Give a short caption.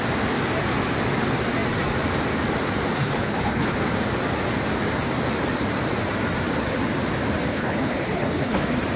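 Bad Gastein waterfall, white water crashing down a steep rocky gorge: a loud, steady, unbroken rush.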